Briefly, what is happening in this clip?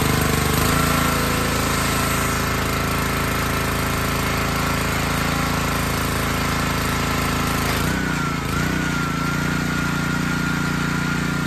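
Honda gas pressure washer's single-cylinder four-stroke engine and pump, just started and running steadily under load with a high steady whine.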